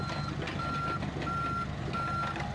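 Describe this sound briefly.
Komatsu PC45 mini excavator's diesel engine running steadily as it digs.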